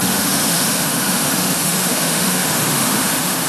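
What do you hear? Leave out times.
Royal Navy Sea King search-and-rescue helicopter running its turbine engines on the ground: a steady, unbroken rush with a faint high whine over it. This is a ground engine run to test the No. 2 engine after its repair.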